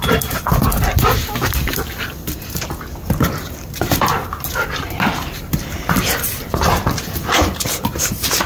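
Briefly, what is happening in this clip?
Husky panting while playing with a tug toy.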